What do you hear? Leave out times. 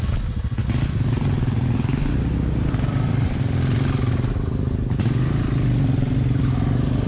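Enduro motorcycle engine running under throttle.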